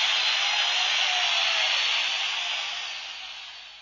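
A steady hiss of noise with no pitch or rhythm, fading out over the last second or so.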